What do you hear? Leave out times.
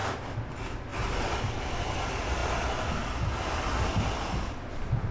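Wooden blocks sliding across a plywood benchtop, a rough scraping hiss.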